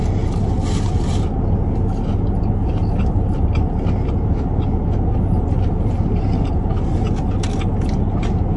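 Eating sounds in a car cabin: chewing on fried chicken, with small scattered clicks and scrapes of a plastic fork in a foam takeout box, over a steady low rumble from the car.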